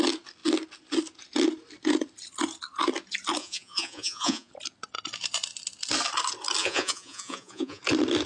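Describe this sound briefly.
Thin, brittle ice being bitten off and crunched between the teeth, with sharp crackling snaps.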